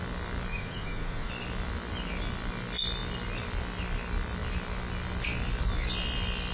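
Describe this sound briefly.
Birds chirping and calling in the trees: scattered short high chirps and a few downward-sliding calls, over a steady low rumble.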